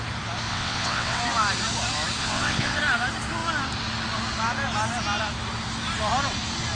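Distant shouts and calls of players across a soccer field, over a steady low hum, with a single sharp knock about two and a half seconds in.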